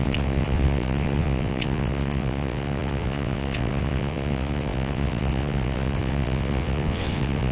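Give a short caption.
Steady low rumble of wind and surf.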